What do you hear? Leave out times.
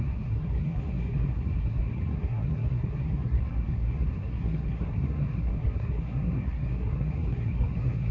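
Cabin noise inside a Meitetsu 2200 series electric train running at speed: a steady rumble of wheels on rail.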